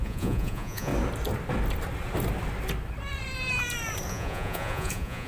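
A cat meowing once, a drawn-out call of about a second starting about three seconds in and falling slightly in pitch, over scattered light clicks from the table.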